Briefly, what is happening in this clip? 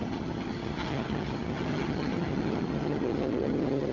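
New York City subway shuttle train coming out of a tunnel and passing close by. A run of sharp wheel clicks on the track as it approaches.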